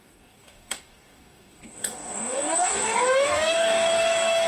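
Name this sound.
lathe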